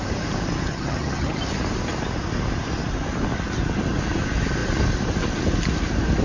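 Wheelchair rolling over brick pavers: a steady low rumble mixed with wind on the microphone, and a faint steady whine in the second half.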